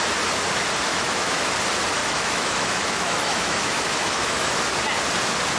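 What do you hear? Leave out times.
Fountain water falling and splashing, a steady even noise.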